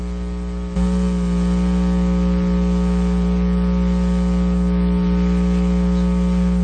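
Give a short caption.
Steady electrical mains hum and buzz on the soundtrack, with no commentary.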